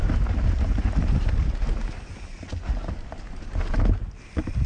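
Mountain bike descending a dirt forest trail: wind rushing over the helmet-mounted microphone and the rumble of the tyres on the ground, with frequent knocks and rattles from the bike over bumps. The noise eases briefly about four seconds in.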